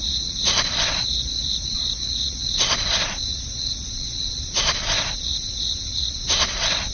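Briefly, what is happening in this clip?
Crickets chirping.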